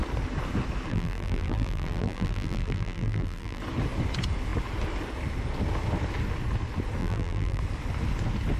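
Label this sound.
mountain bike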